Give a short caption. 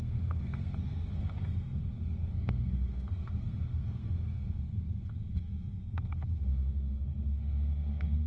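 Car driving at speed, heard from inside the cabin: a steady low rumble of engine and road.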